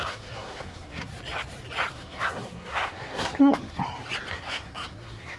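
Felt-tip marker hatching on paper: short scratchy strokes, about two to three a second, as a drawn circle is shaded in.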